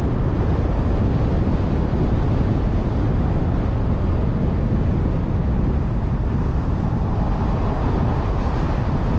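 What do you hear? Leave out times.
Jeep Trailhawk SUV driving at a steady speed: a constant low rumble of tyres and engine with wind buffeting the microphone.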